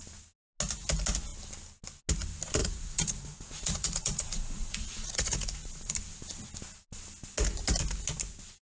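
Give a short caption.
Computer keyboard typing: runs of quick keystrokes, broken by several short silent gaps.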